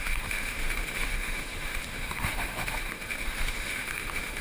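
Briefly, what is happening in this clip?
Mountain bike descending rough rocky singletrack: steady rush of tyres over gravel and loose rock, with frequent small knocks and rattles from the bike as it hits rocks.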